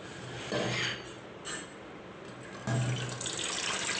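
A knock of stainless steel vessels being handled, then, about three seconds in, water pouring steadily from a steel vessel into an empty stainless steel pot, splashing on its bottom.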